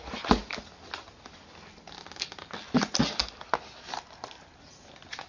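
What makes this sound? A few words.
plastic packaging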